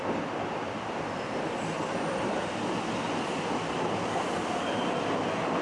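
A Docklands Light Railway train of Bombardier B90 and B92 electric cars pulling out of a station: the steady running noise of its wheels and running gear, growing a little louder as it gathers speed.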